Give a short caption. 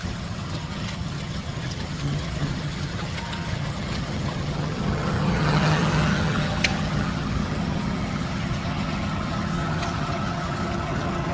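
Highway traffic: a steady low rumble of road vehicles.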